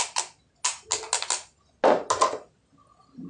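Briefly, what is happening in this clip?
Screwdriver clicking and tapping against a ball bearing from an electric wood planer being serviced. A quick run of sharp metallic clicks comes in three clusters.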